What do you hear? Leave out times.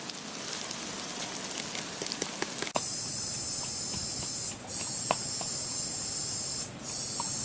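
Fish and tomato stew sizzling and simmering in a wok.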